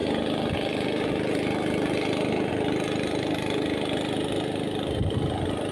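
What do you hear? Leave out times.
An engine running steadily.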